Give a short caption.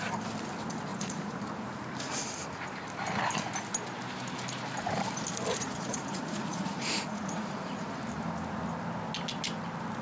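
Two dogs playing together.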